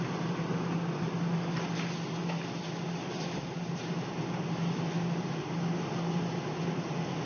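Steady mechanical hum and whir of a claw machine being played, with a constant low drone and a few faint clicks.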